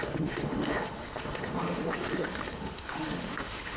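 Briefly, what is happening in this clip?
Tap water running into a washbasin and splashing over a plastic action-camera waterproof housing held in the stream.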